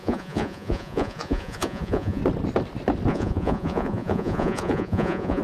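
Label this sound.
footsteps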